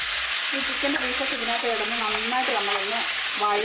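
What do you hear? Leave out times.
Raw chicken pieces dropped into hot oil in a nonstick frying pan, sizzling loudly from the moment they land and going on steadily as a wooden spatula stirs them among whole spices.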